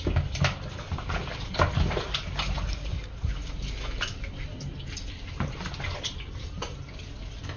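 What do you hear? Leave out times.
Gloved hands kneading raw chicken pieces in a wet spice marinade in a plastic bowl: irregular wet squelches and small sticky clicks, over a faint low hum.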